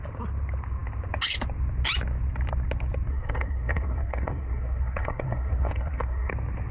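Two short, harsh calls from hamadryas baboons, a little over half a second apart, the first the louder. Behind them, scattered faint clicks over a steady low rumble.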